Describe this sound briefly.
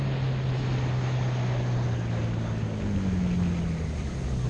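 Jet boat's engine running under way, with a rushing hiss of water.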